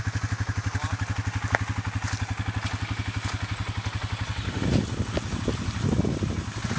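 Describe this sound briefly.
Arctic Cat ATV engine running with a steady rapid chug while the quad sits stuck in the mud.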